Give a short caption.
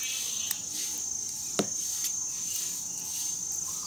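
Steady high-pitched insect chirring.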